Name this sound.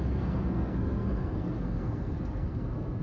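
car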